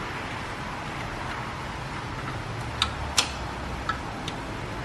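A few light metallic clicks of a wrench working a brake line fitting, four in the second half with the second one loudest, over a steady low background noise.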